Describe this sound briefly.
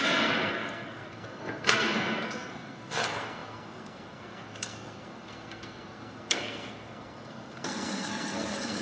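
Sharp metallic knocks on steel machine parts during assembly of a rock picker, about ten of them spread irregularly, each ringing out briefly.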